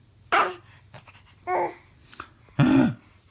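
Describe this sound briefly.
A six-month-old baby babbling.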